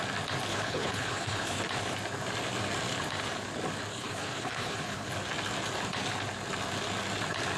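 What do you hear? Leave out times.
Range ball striper running: a steady rattle from its roller chains and sprockets, driven by a variable-speed DC motor.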